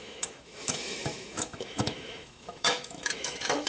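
Metal clinking and light rattling as a skid plate's tube clamps, spacers and brackets are handled and fitted onto a motorcycle center stand's steel tube: scattered small clicks, with a sharper clank about three seconds in.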